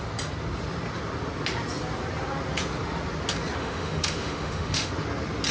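Metal spatula striking a large iron tawa in seven sharp clicks, roughly one a second, over a steady background noise.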